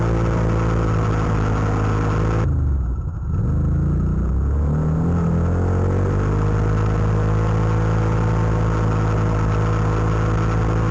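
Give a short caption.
Can-Am Renegade ATV's V-twin engine running hard under throttle, heard from on board.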